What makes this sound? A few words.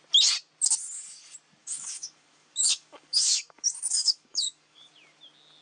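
monkey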